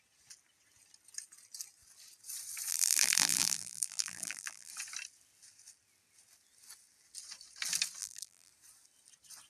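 A bundle of wooden tomato stakes rattling and clattering as it is set down on the ground, loudest about three seconds in, with a shorter rattle of the sticks near eight seconds.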